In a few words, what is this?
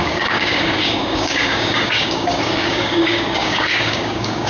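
footsteps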